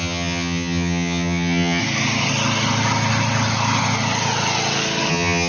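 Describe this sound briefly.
Remote-controlled tracked lawn mower with a front snow blade, its engine running steadily as it pushes snow, the engine note shifting slightly up and down.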